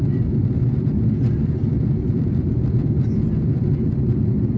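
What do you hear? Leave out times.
Steady cabin noise inside an Airbus A330-300 in flight: the constant low roar of the engines and the airflow past the fuselage, heard from a window seat.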